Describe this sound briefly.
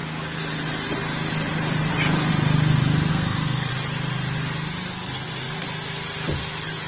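Ratchet wrench working bolts on a carburetor.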